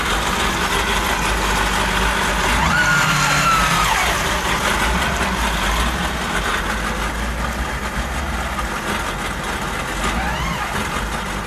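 Motorboat engine running steadily at low speed, a constant low hum. About three seconds in, a brief louder sound with a high, slightly falling tone rises above it.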